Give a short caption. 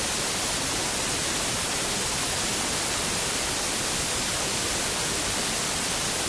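Loud, steady hiss of static (white noise) filling the soundtrack in place of the programme sound: an audio dropout in the broadcast recording that masks the interview.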